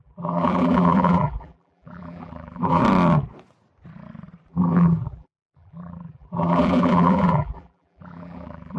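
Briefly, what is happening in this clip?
A large animal roaring in a series of about a dozen calls, long loud roars alternating with shorter, softer ones, with brief pauses between them.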